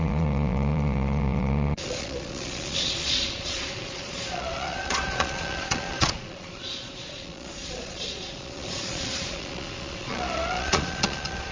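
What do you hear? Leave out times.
CNC machining centre cutting a steel plate.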